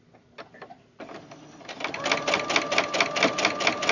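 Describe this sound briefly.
Brother SE400 computerized sewing machine stitching in two runs of fast, even strokes.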